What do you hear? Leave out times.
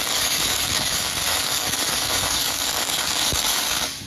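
Robotic MIG welding arc running a bead on a steel frame: a steady loud sizzle with a few sharp pops.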